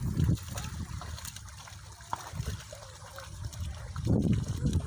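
Water trickling and sloshing in a flooded, muddy paddy field, under a low rumble that grows louder near the end.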